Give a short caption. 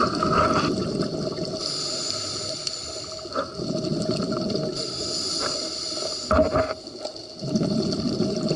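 Scuba regulator breathing underwater.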